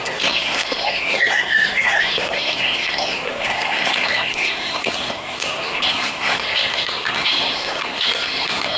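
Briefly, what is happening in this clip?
Songbirds chirping in the background while dry sticks click and knock as they are broken and stacked for a small campfire.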